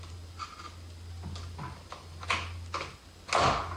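Needle-nose pliers clicking and scraping against the throttle cable fitting on a RedMax edger engine's carburetor, with the cable refusing to come free. A few short, irregular clicks, the loudest near the end.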